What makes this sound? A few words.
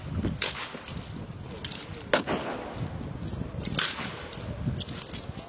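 marching boots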